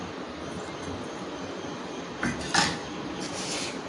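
Two light metallic clinks of a stainless steel tumbler knocking against a steel mixing bowl, a little past halfway, over a faint steady hiss.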